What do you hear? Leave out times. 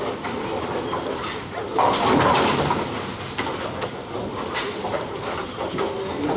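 Ten-pin bowling alley.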